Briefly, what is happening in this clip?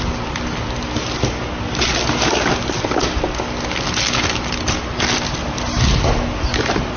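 Plastic bags and packaging crinkling and rustling as liquid-cooler parts are handled in their cardboard box, with irregular clicks and a few soft knocks.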